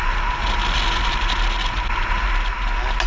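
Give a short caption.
Ford Focus RS being driven at road speed, heard from a camera mounted on the outside of the car under heavy wind rumble on the microphone.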